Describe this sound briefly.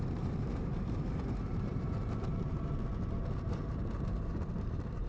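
Steady cabin rumble of an airliner rolling along the ground, heard from a window seat: jet engine and airframe noise, with a few faint steady whining tones above it.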